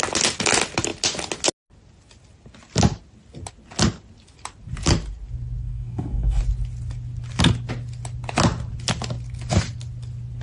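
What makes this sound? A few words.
whipped foam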